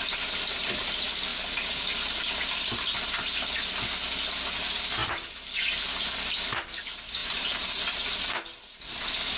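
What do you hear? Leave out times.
Firm tofu frying in a pan of oil with a steady sizzle, broken off briefly several times. A few sharp knife chops on a plastic cutting board as sweet potato is sliced.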